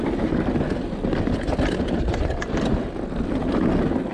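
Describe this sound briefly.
Cannondale SL4 Trail mountain bike rolling down a rough dirt trail.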